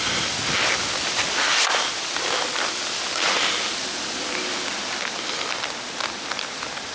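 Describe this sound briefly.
Handling noise from a plastic lantern, a USB charging cable and a phone: scattered light clicks and jacket rustle over faint outdoor background.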